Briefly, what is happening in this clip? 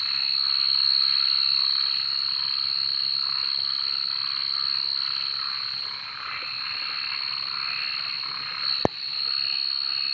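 Dense chorus of frogs calling, many short croaks overlapping over a steady high-pitched trill.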